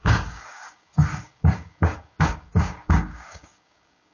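A hand patting the padded, button-tufted velvet lid of a storage ottoman: about seven dull pats in quick succession, stopping about three and a half seconds in.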